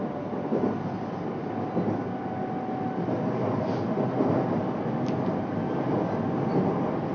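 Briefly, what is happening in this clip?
Running sound inside a JR West 321-series electric train's motor car: the traction motors' whine climbs slowly in pitch as the train gathers speed. The wheels knock over rail joints again and again.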